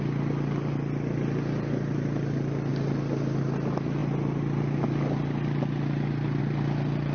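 Quad ATV engine running at a steady speed as it tows a sled by rope over snow, with a constant hiss and occasional light clatter from the sled sliding behind it.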